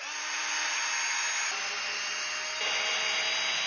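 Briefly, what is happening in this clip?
Power drill boring into a wooden crosspiece.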